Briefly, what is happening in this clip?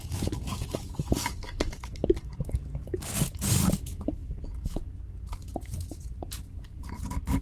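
Black cardboard lipstick packaging handled close to a microphone.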